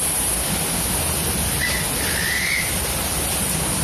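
A bird calling twice about two seconds in: a short whistled note, then a longer one that rises slightly, over a steady background hiss.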